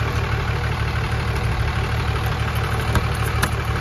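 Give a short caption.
Dodge Ram 2500 pickup's turbo-diesel engine idling steadily, with a fine regular pulse.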